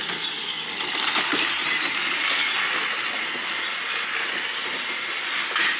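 Battery-powered Trackmaster toy train motor running on plastic track, a steady whir with a faint high tone. A few sharp clicks come near the end.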